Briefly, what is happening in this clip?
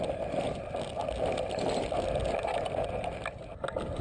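Mountain bike riding down a loose, rocky trail, heard from a camera mounted on the bike: steady crunch of tyres over rock, rattling of the bike and rushing wind noise.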